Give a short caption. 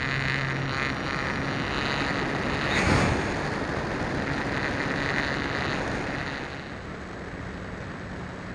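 Electric motor and propeller of an E-Flite Apprentice S15e RC plane running in flight, heard from a camera mounted on the plane, with wind rushing over the microphone.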